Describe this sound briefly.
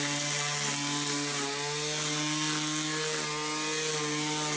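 Poulan Pro 25cc two-stroke string trimmer running at high speed while cutting weeds.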